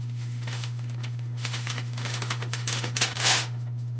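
Paper instruction sheet being unfolded: a click at the start, then crinkling and rustling that grows busier in the second half, with the loudest crackle shortly before the end. A steady low hum runs underneath.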